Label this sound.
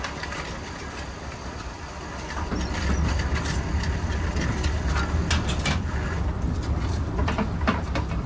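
boat engine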